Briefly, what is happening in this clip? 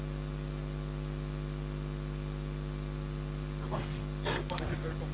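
Steady low electrical mains hum in the sound system.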